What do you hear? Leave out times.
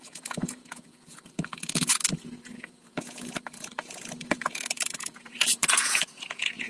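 Leather pieces and hand tools being handled on a stone countertop: scattered clicks, taps and short scraping rubs, with a few louder sharp clicks.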